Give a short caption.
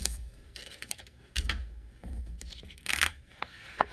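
A glossy photo print being handled: stiff paper rustling and flexing, with a few sharp crackles as tape is pressed on and the print is lifted and flipped.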